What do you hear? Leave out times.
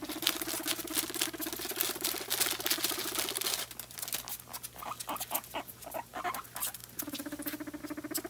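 Guinea pigs moving about on a wooden floor, a dense run of small clicks and rustles.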